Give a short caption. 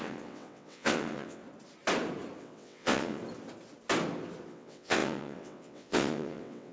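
A door being struck hard again and again as police try to force it open.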